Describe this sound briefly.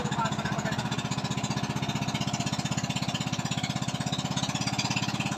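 Outrigger boat's engine running steadily under way, a loud even motor noise with the rush of water and wind over it.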